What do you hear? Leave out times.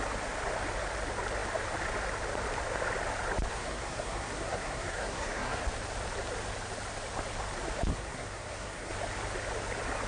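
Steady hiss and low hum of an old optical film soundtrack, the hiss slowly swelling and fading.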